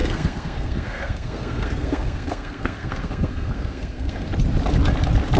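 Mountain bike descending a dirt trail at speed: wind on the microphone over the rumble of knobby tyres on dirt, with frequent knocks and rattles from bumps. It gets louder about four and a half seconds in.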